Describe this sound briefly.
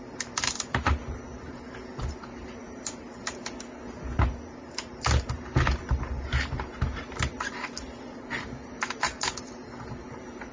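Scattered small plastic clicks and knocks, with a few louder knocks, as hands press on and lift the plastic cell holder of a Ninebot Segway Mini's 18650 lithium-ion battery pack in its housing. A faint steady low hum runs underneath.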